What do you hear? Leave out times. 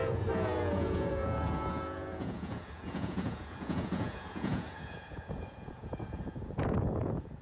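Amtrak passenger train's locomotive horn sounding a long multi-note chord that slides down in pitch as the train passes, over the low drone of its diesel engine. In between.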